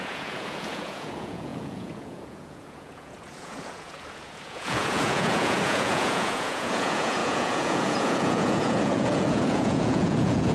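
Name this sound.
ocean waves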